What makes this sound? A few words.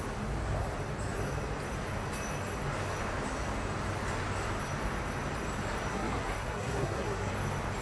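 ambient noise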